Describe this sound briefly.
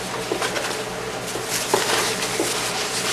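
Soft rustling of a cloth dog bandana and the items around it being handled and unfolded, with a few light taps.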